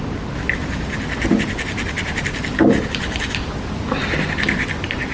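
Toothbrush bristles scrubbing diamond rings in jewellery-cleaning solution: a quick, fine scratching of many short strokes, with one soft knock about two and a half seconds in.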